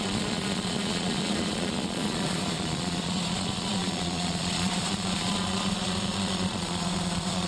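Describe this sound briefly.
XP2 quadcopter's electric motors and propellers whirring steadily in flight, pitch wavering slightly as the craft manoeuvres.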